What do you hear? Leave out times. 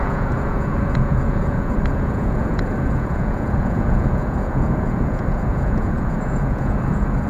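A car's engine and tyre road noise heard from inside the cabin while driving.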